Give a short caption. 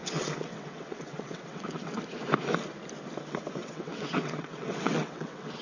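Creek water running, with wind buffeting the microphone in uneven gusts and scattered small knocks and rustles as fly line is handled close by.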